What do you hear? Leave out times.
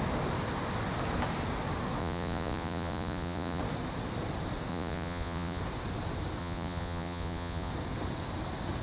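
Steady outdoor background hiss, strongest high up.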